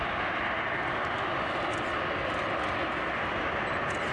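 Twin jet engines of a Boeing 777-300 running steadily as the airliner taxis, an even, unbroken engine noise.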